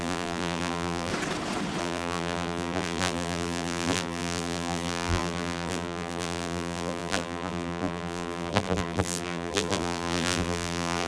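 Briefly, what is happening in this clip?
Kitchen handling noise: scattered sharp knocks and clatters of trays and containers being moved and set down on a counter, over a steady background hum.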